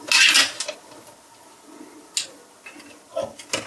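Plastic and metal clicks and scrapes from a Dell OptiPlex 9020's blue plastic drive bracket and the power and data connectors being pushed onto the SSD. There is a loud rattling cluster in the first second, then a single sharp click and a few lighter clicks near the end.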